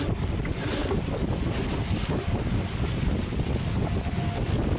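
Wind buffeting the microphone in a loud, steady rumble, with water rushing and spray hissing along the hulls of a Hobie TriFoiler hydrofoil trimaran under sail. A brighter hiss of spray rises briefly about a second in.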